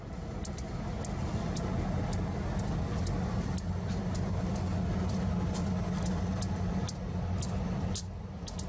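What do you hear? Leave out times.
Two Union Pacific diesel road-switcher locomotives running as they roll slowly past, their engines giving a steady low rumble, with many short sharp clicks throughout.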